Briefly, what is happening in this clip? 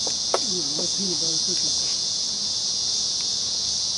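Steady, high-pitched chorus of insects.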